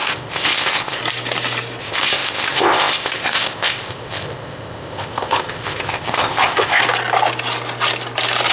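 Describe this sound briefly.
Irregular rustling and crinkling of paper, cardboard and plastic packaging being handled, with a few light knocks, over a faint steady hum.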